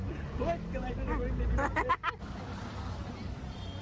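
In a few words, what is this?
auto-rickshaw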